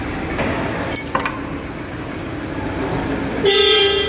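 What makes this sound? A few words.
car horn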